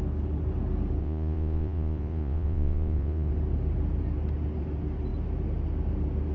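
Tour boat's engine running steadily, heard on board: a constant low drone with a steady hum.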